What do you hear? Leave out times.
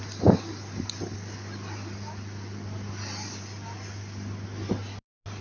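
Motorboat engine running steadily at speed, a low drone under the rush of wind and water.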